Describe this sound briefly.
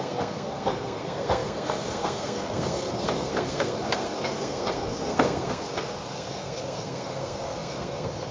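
Miniature live-steam model of Southern Railway Merchant Navy class locomotive 35004 Cunard White Star running slowly, with steam hissing steadily and many sharp clicks and knocks.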